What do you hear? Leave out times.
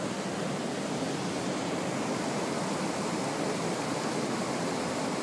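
Heavy rain pouring down in a steady, unbroken hiss.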